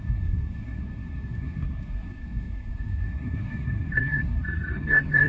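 Wind rushing over the camera microphone while descending under a round parachute canopy. Near the end come four or five short, high-pitched tones, louder than the wind.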